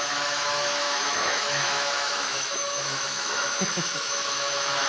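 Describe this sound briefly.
Align T-Rex 250 electric micro RC helicopter in flight: a steady whine from its motor and rotor, swelling and fading as it moves about.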